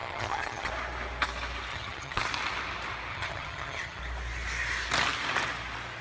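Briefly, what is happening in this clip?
Hockey skate blades scraping and carving on ice in repeated surges as the player strides, turns and stops, with a few sharp clicks over a steady low hum.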